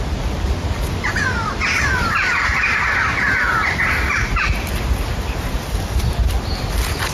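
Harsh, crow-like bird calls: a quick run of falling calls lasting about three and a half seconds, starting just over a second in, over a low rumble of wind on the microphone.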